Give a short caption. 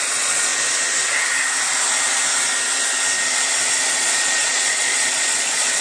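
Hair dryer running steadily.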